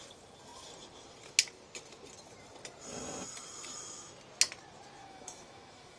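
Lumps of charcoal knocking and scraping against each other in a metal basin as they are arranged by hand: two sharp clinks, with a second or so of rustling scrape between them.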